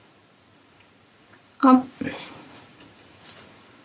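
One short spoken word, with a few faint clicks from a tapestry needle and yarn being worked through the holes of a small round basswood loom.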